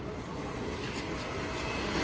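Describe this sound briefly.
Steady background noise of a large, busy indoor hall.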